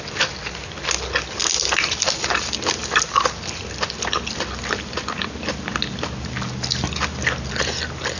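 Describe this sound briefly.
Close-miked chewing of spicy papaya salad with raw vegetables: irregular crisp crunches and wet chewing.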